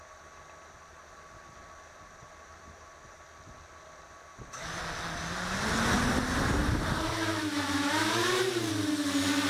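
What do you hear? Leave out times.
A 5-inch FPV racing quadcopter's brushless motors and props, heard from its onboard camera.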